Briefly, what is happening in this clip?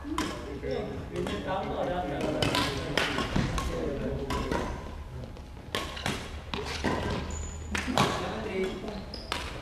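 Badminton rackets striking shuttlecocks, sharp hits at irregular intervals, echoing in a large sports hall, with voices in the background.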